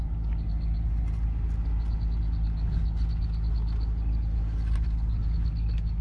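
A small engine running steadily with a low hum. A high, rapidly pulsing chirp sounds over it from about half a second in until near the end.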